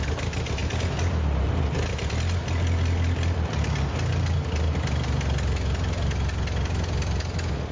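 Ford tractor gasoline engine running steadily on its freshly rebuilt Marvel Schebler carburetor, with a strong low rumble. It fades in at the start and fades out at the end.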